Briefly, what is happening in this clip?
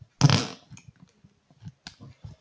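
Blue slime pressed and pumped into a plastic tub, trapping air and letting it out in wet, squelchy fart noises.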